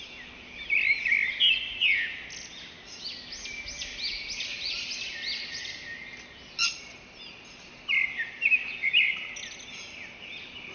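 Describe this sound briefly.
Small birds chirping in repeated quick bursts of short, high notes.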